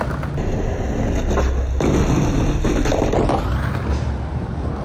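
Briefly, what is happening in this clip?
Skateboard wheels rolling over rough asphalt, with several sharp clacks and knocks of the board hitting the ground.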